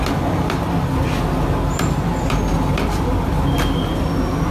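Large knife chopping fish on a wooden stump chopping block: six sharp knocks at irregular intervals of about half a second to a second, over a steady low background rumble.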